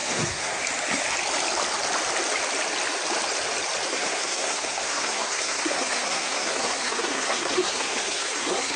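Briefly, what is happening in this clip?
Spring-fed stream flowing over stones and out of a small concrete channel: a steady rushing babble of water.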